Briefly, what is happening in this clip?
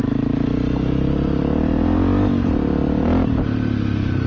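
Honda CRF250F dirt bike's single-cylinder four-stroke engine being ridden around a motocross track, revving up and falling back repeatedly through throttle and gear changes.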